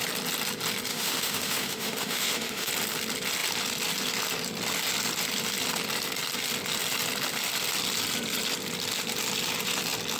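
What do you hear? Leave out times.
Thin plastic food-prep gloves crinkling and rustling continuously as hands shred crisp fried dried fish and pick out the bones on a plate, with many small crackles.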